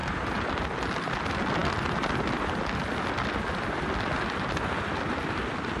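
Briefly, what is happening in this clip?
Steady rushing wind buffeting the microphone while riding an electric scooter at speed.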